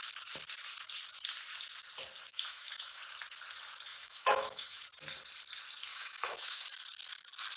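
Shing fish (stinging catfish) sizzling in hot oil in a metal karahi, with a few clinks and knocks from the steel bowl and pan. The sizzle gets louder near the end as the fish are stirred with a wooden spatula.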